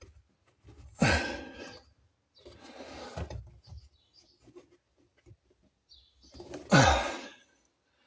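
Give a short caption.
A man's heavy breathing under strain.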